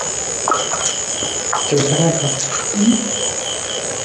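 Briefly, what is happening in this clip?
Crickets chirping steadily.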